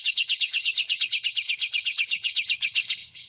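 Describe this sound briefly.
A caged kapas tembak, a bulbul, singing loud, clear phrases of rapid repeated notes.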